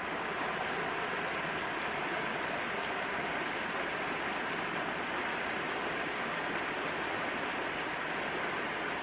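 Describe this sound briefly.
River water spilling over a low weir and rushing through shallow rapids: a steady, even rush of flowing water.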